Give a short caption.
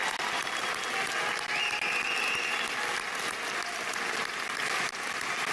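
Audience applauding steadily, with single sharp claps standing out from the general clapping.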